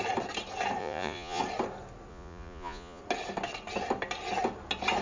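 A metal spoon stirring thick grain porridge in a metal pot, scraping the bottom and clinking against the sides to keep it from sticking as it thickens. There is a short lull about one and a half seconds in.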